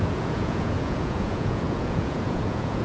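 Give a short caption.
Fast mountain river rushing over boulder rapids directly below a footbridge, a loud, steady whitewater rush.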